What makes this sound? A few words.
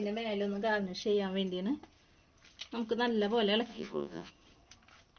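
spatula stirring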